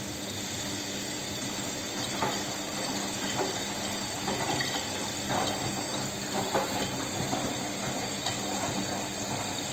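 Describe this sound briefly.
Miele W 2105 front-loading washing machine filling for the rinse with its spray-fill: water spraying into the drum onto the laundry, a steady rush with scattered splashes.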